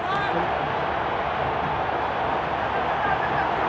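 Steady field-level ambience of a professional football match broadcast, with faint shouts from players on the pitch.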